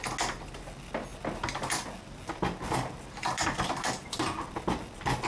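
Hornady Lock-N-Load AP progressive reloading press being cycled by hand: irregular metallic clicks and clacks as the lever drives the ram up and down and the shell plate auto-indexes, with brass cases and bullets handled at the press.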